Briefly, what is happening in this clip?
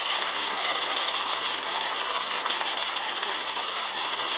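Falcon 9 first stage's nine Merlin engines firing during the climb after liftoff: a steady, dense noise without deep bass, played through a screen's speaker.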